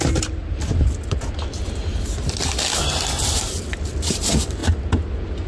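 Hands handling crinkly plastic food packaging: crinkling in the middle, a sharp knock near the start and two quick knocks near the end, over a steady low rumble.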